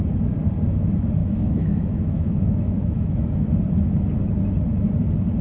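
Steady low rumble heard inside the cabin of an Airbus A350-900 as it taxis on the ground, from its Rolls-Royce Trent XWB engines and the rolling airframe.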